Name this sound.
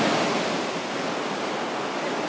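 ocean waves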